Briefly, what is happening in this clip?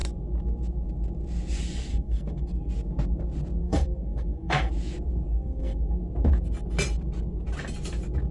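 Kitchen counter handling sounds: scattered light clicks and knocks and several short scrapes as a plastic container and a spoon are handled, over a steady low hum.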